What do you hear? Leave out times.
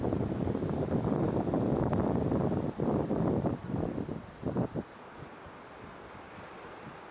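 Wind buffeting a phone's microphone at the shore.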